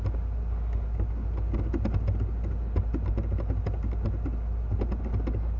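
Typing on a computer keyboard: an irregular run of quick key clicks for about five seconds, over a steady low hum.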